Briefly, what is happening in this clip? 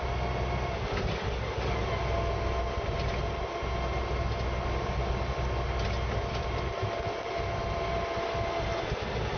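Land Rover Series 3 driving on the road, heard from inside the cab.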